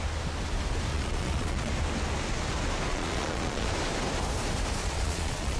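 Steady sea surf washing onto a pebble beach, with wind rumbling on the microphone.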